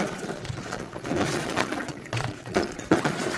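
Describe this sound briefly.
Water sloshing and splashing in a large steel basin as eggs are washed by hand, with irregular light knocks of shells against the metal and each other.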